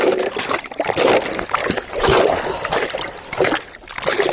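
Lake trout splashing and thrashing in the water of an ice-fishing hole as it is pulled up on the line, in irregular splashes about a second apart.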